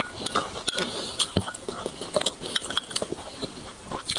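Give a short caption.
A person chewing a mouthful of dry sesame seeds: a dense, fast crackling crunch.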